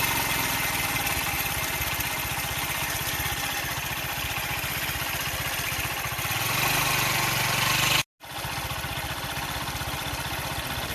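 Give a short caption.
A vehicle engine idling steadily with a fast low throb.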